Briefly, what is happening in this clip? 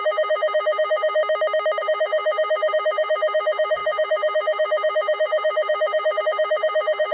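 Kotoden station platform departure signal: a loud, steady bell-like ringing with a rapid trill.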